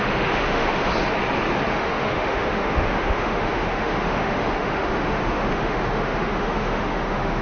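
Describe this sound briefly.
Steady rushing wind noise on the microphone while riding an electric kick scooter over snow.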